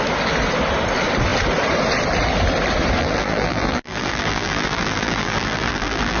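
Steady rushing noise of floodwater and rain, cut off abruptly about three and a half seconds in and followed by a similar steady water-and-rain noise.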